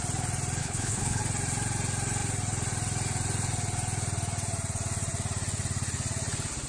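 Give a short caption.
Motorcycle engine running as the bike rides along at low speed.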